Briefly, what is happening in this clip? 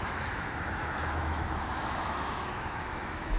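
Road traffic on a nearby highway.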